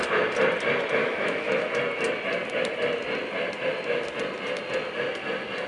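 O-scale model passenger cars rolling along three-rail track: a steady rumble with scattered clicks from the wheels on the rails, slowly fading as the train moves away.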